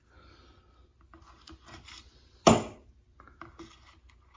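Needle-nose pliers scraping and clicking inside a plastic chainsaw oil tank while a rubber oil line is pulled through its filler neck. Nearly three seconds in there is one sharp knock, the loudest sound.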